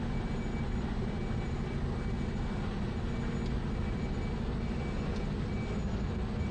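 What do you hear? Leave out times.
Heavy truck on the move.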